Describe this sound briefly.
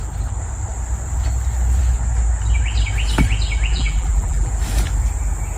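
Woodland ambience: a steady high insect drone.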